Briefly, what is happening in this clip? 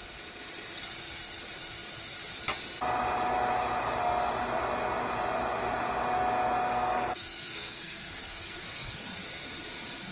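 Electric heat gun running steadily, its fan blowing hot air along PVC conduit to soften it for bending. Its tone shifts abruptly a few times.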